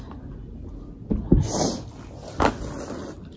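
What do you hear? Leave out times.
People eating instant ramen noodles: chewing and slurping.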